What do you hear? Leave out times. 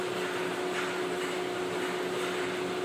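Metal lathe running steadily as it turns a steel shaft during thread cutting, a constant machine hum with a steady tone.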